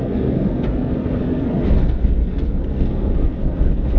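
Rally car driving at speed on a gravel road, heard from inside the cabin: a loud, steady rumble of engine, tyres and stones, with a few short knocks from the chassis.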